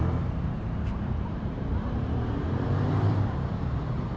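Street traffic: a steady rumble of vehicle engines, with one vehicle growing louder a little past three seconds in.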